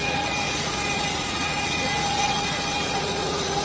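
Homemade band sawmill cutting a teak board: the blade runs in the cut with a loud, steady whine over a noisy rumble, and the whine stops at the end.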